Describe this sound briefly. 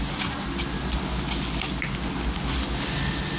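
Sticker flakes and their clear plastic bag being handled: a few faint, scattered clicks and rustles over near silence.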